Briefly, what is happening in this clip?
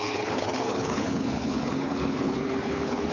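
Several dirt-track midget race car engines running together, their pitch rising and falling as the cars throttle off and back on through the turns and go past.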